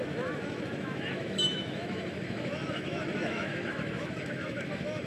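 Crowd chatter: many people talking at once at a moderate, even level. A brief high-pitched sound comes about a second in.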